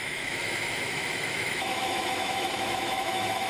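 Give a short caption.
Steady jet engine and rushing airflow noise heard inside a fighter jet cockpit.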